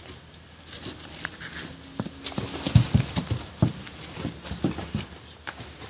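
Miniature donkeys' hooves stepping on a straw-strewn wooden stable floor: faint, irregular soft knocks, busiest about two and a half to four seconds in.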